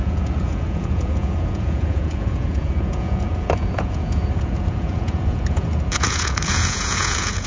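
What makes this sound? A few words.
welding arc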